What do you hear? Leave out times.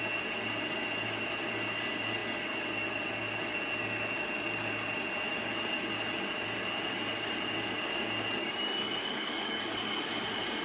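Arno 600 W planetary stand mixer running with its flat beater, mashing cooked potatoes.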